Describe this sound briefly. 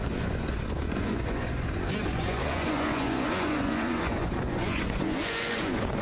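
Motocross dirt bike engine heard up close from the bike itself, revving up and dropping back over and over as it is ridden hard around the track.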